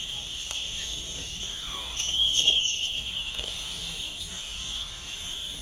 United States Minor Outlying Islands - Laysan albatross dancing ...
Laysans dancing ... Sand Island ... Midway Atoll ... lots of whinnying ... sky moos and bill clapperings ... bird calls ... canaries ... open lavalier mics on a mini tripod ... background noise ...
13 March, 18:45